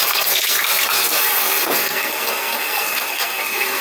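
Chicken pieces in sauce sizzling and simmering in a saucepan on a gas side burner, with irregular crackles and pops, busiest in the first second or so.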